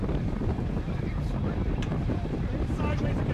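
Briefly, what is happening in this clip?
Boat engine running steadily under heavy wind noise on the microphone and water wash, with a few sharp clicks.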